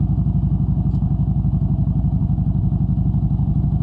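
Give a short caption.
Kawasaki Vulcan 1700 Voyager's 1,700 cc V-twin engine running steadily while riding, with a fast, even pulse to its exhaust note.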